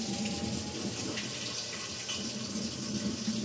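Electrolux front-loading washing machine running a tub-cleaning cycle, water running into the drum as a steady rush over a low steady hum; the machine is working again after its no-power repair.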